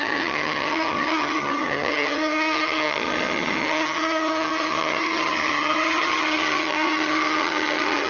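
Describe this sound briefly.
Mini Late Model dirt-track race car engine running hard through laps. Its pitch climbs gradually as the car comes down the straight.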